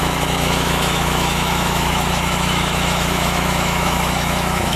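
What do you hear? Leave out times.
A 7 hp centre-rotary power weeder's engine runs steadily under load as its rotary tines till the soil.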